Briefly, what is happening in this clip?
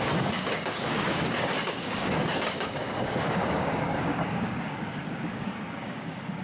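Container freight train wagons rolling past, their wheels clattering over the rails.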